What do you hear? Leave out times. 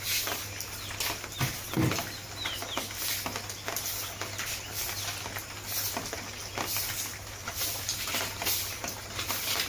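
Grass broom sweeping a concrete floor: repeated soft swishing strokes over a steady low hum.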